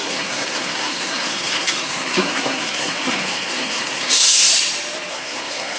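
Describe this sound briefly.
Diesel engine of a MAN military truck running close by.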